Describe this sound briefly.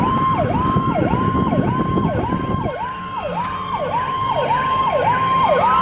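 Fire truck sirens.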